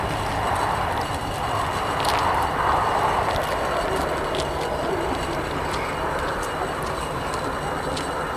вулиця Торецька, Костянтинівка, Донецька область, Украина - Шум проводов и мат на вечерней улице
Пустая дорога, руины и пустыри. Гудят провода и голоса идущих с работы людей. Оживленный разговор и мат.